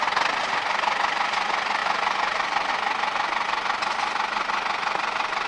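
Diesel engine of a small narrow-gauge field-railway locomotive running steadily.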